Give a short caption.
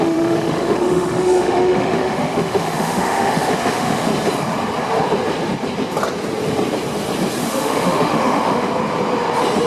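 Semboku Rapid Railway 3000 series electric train pulling out of a station.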